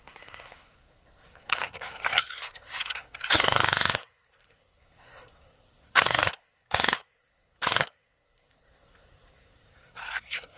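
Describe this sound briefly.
Airsoft guns firing in bursts.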